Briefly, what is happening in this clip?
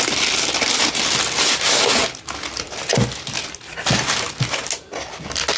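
Plastic packaging crinkling and rustling as a phone case is unpacked and handled, with sharp clicks and taps scattered through.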